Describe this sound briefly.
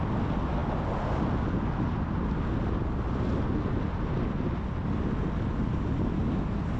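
Steady wind rush on a car-mounted microphone together with tyre and road noise from a car driving along a city street, with a few brief swells from passing traffic.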